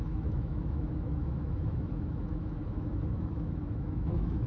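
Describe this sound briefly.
Steady rumble of a car cruising at freeway speed, with tyre and road noise heard from inside the cabin.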